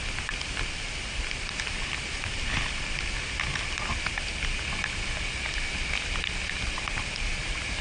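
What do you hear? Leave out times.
Steady rain falling on a river.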